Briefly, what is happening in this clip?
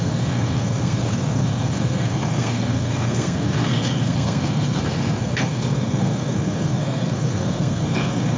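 Steady, high-pitched chorus of insects, with a few faint scattered clicks.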